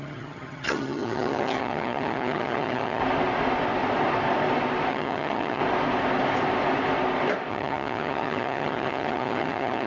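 Restored Wasino 550 lathe running its spindle at 550 rpm: two sharp clicks about a second in as it starts, then a quick rise to a steady hum and whine from the headstock gearing. Another click comes about seven seconds in, with a brief drop in level before the steady running resumes.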